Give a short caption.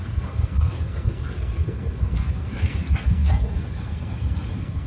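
Freight train's cars rolling past at close range: a steady, uneven low rumble with scattered sharp metallic clicks.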